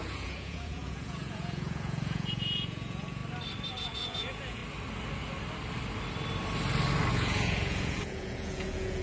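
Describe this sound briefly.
Outdoor roadside sound with vehicles: a continuous low engine and traffic rumble, with people talking in the background.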